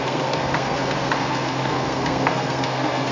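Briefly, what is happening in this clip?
Pocket-envelope making machine with a peel-and-seal tape unit running steadily: a dense mechanical clatter of rollers and folding parts over a steady low hum, with sharp ticks repeating at an even pace.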